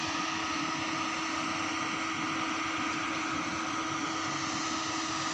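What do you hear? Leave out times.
An engine running steadily: a constant drone with a held low hum and no change in pitch.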